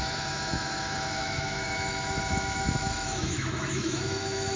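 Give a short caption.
Stepper motors driving the table axes of a 1965 Deckel FP1 milling machine converted to CNC: a steady whine over a low rumble.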